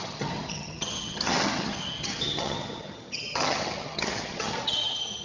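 Badminton doubles rally in a sports hall: a quick string of sharp racket-on-shuttlecock hits and footfalls, with short high squeaks of court shoes on the hall floor, each hit ringing on in the large hall.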